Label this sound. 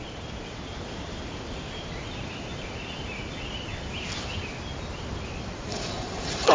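birds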